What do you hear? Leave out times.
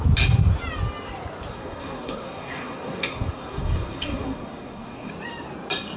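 Spoons and forks clinking against ceramic plates and bowls while eating.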